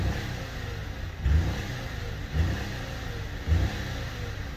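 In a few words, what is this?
car engine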